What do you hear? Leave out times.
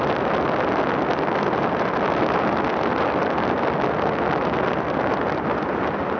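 Velomobile rolling along an asphalt road: steady tyre and road noise with wind rushing over the microphone.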